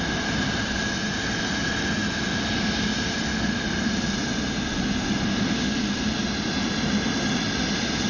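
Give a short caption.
Steady high-pitched whine of a parked cargo jet and its ground equipment on the airport apron.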